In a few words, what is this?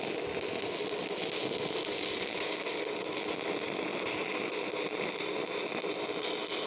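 arc welder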